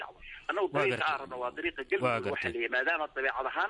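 Speech only: a voice reading news in Somali, with the band-limited sound of a radio broadcast.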